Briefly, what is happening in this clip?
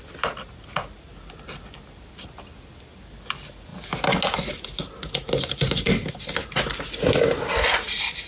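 Hands handling a small plastic speaker housing and circuit board: light clicks, taps and scrapes in two spells.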